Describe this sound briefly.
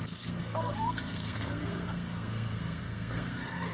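Backyard laying hens clucking softly now and then as they forage, with occasional sharp clicks, over a steady low hum.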